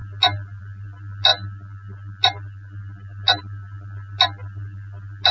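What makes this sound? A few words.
clock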